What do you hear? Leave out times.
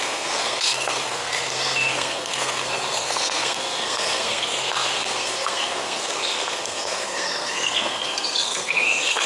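Chorus of small songbirds, several singing at once with quick high chirps and trills, over a faint steady hiss of forest background, with occasional soft footsteps on a grassy track.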